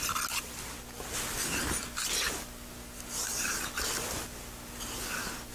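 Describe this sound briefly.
Small brush scrubbing the steel frame and fixed barrel of a field-stripped Walther PP pistol, in short irregular strokes.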